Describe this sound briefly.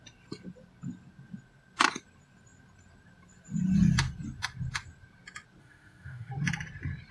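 Scattered clicks and taps of long-nose pliers and fingers handling wire connections at the carriage motor inside an Epson L805 printer, with soft rustling between them.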